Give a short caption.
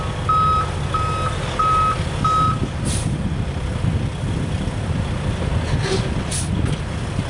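A vehicle backup alarm beeping in three bursts of five or six beeps, over the steady low rumble of a diesel engine idling. A few sharp knocks come in between.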